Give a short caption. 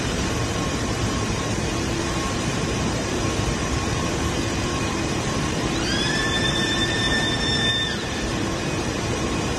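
Steady machinery noise of a running colour coating line in its factory hall, with the faint hum of fans and motors.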